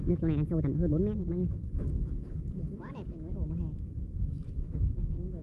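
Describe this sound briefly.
Wind buffeting the microphone, a low rumble throughout.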